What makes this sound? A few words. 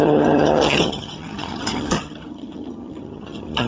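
elevator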